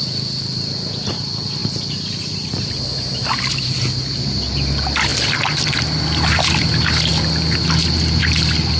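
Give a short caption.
Hands splashing and sloshing in shallow stream water while a flat stone is washed.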